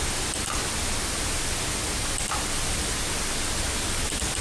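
Computer mouse clicks, two pairs of them, then a quick run of keyboard key taps near the end, over a steady microphone hiss.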